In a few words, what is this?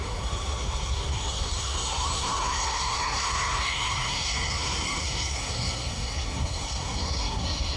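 RC airplane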